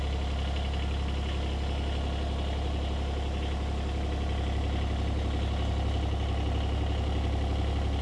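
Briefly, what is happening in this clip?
Kubota U17-3 mini excavator's three-cylinder diesel engine idling steadily. It is driving the hydraulic pump as the pump draws freshly added oil from the tank into the system after a hydraulic oil change.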